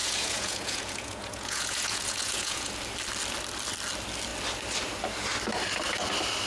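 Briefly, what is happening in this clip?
Disposable plastic gloves and packaging crinkling and rustling in irregular bursts, with small clicks, as hands handle croissant dough on a wooden board.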